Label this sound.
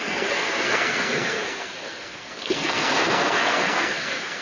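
ocean waves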